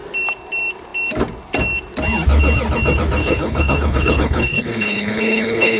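A car's warning chime beeping two to three times a second, joined about two and a half seconds in by the Toyota Cressida's starter cranking the cold engine, which does not catch. The owner suspects ice in the fuel lines.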